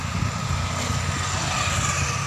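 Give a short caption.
Passing road traffic: motorcycle engines going by close over a steady low engine rumble.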